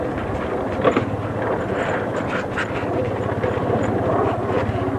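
Motorcycle engine running steadily as it is ridden, with a few short knocks and rattles about a second in and again around the middle.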